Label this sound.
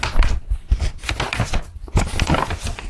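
magazine pages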